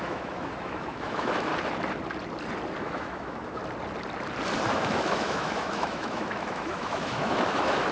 Saint-Jean-Cap-Ferrat, France - Gentle waves at Cap Ferrat
Recorded w/ a ZOOM H1